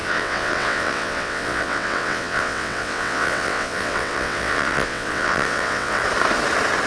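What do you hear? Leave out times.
Steady rushing hiss of skiing downhill.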